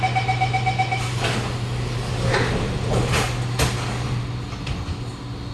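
Door-closing warning on a Kawasaki Nippon Sharyo C751B train: a rapidly pulsing beep for about a second and a half, then the saloon doors slide shut with a rush of noise and a knock about three and a half seconds in. A steady low hum from the train runs underneath.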